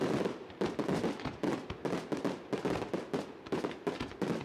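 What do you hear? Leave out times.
Aerial fireworks display firing a rapid barrage.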